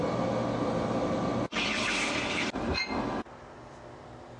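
Home Elec air fryer's fan running steadily while it cooks, with a steady hum. About 1.7 s in the sound cuts to a brighter hiss with a sharp click about three seconds in, then drops to a faint steady hum.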